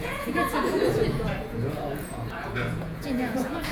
Taipei, Taiwan - In the restaurant
In the restaurant, Sony PCM D50 + Soundman OKM II